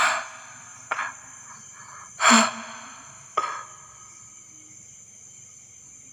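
A man breathing out hard twice in breathy huffs, with sharp mouth clicks between them, then only faint room tone for the last few seconds.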